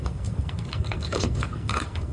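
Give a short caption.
Wood fire crackling in a clay cooking stove: a steady scatter of small, irregular clicks and pops over a low rumble.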